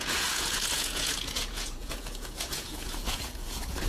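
Clear plastic packaging crinkling as it is opened and a fabric drawstring bag is pulled out of it; the crinkling is loudest in the first second or so, then goes on as softer rustling.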